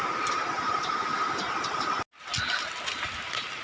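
Outdoor ambience: a steady hiss with a constant high-pitched drone that cuts off abruptly about two seconds in, followed by a quieter stretch with a few sharp clicks.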